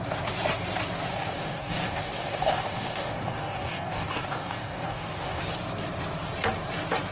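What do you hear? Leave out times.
Dishes being washed by hand in a stainless steel sink: a soapy sponge scrubbing and squishing, water running and splashing in stretches, and a few sharp clinks of plates and bowls against the sink.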